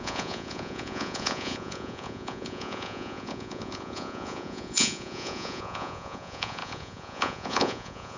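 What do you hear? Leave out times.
Hands fitting a trim strip along a boat's gunwale edge: irregular clicks, taps and rubbing as the trim is pressed and worked into place.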